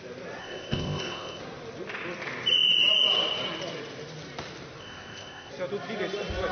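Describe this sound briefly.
Murmur of voices echoing in a large sports hall during a sambo bout.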